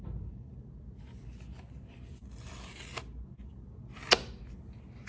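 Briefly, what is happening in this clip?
Gloved hands unboxing an Apple clear phone case: short scrapes and rustles of the packaging.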